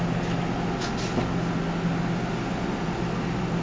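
A steady low machine hum with a couple of brief clicks about a second in.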